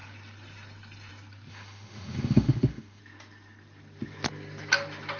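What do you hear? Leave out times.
Front-loading washing machine tumbling a load of backpacks in water on the main wash: a steady motor hum, water sloshing, and the backpacks' hard parts clicking and clattering against the drum.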